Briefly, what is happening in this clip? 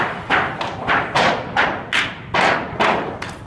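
A small percussion ensemble striking round discs laid on a hard floor in a steady rhythm.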